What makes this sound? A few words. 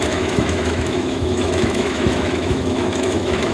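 motor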